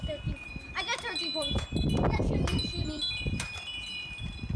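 Metal wind chimes ringing, several high tones struck at different moments and ringing on over each other. A child's short call about a second in, and a loud burst of noise around two seconds in, the loudest moment.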